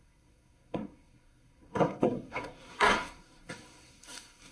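A series of short knocks and clunks as the top fitting of a Roddie R8 pipe bursting machine is worked by hand: about six hits over three seconds, the loudest about three seconds in.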